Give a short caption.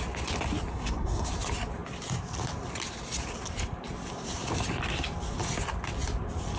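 Paper banknotes rustling and flicking as they are handled and laid down in piles on a countertop: irregular soft rustles with scattered crisp snaps.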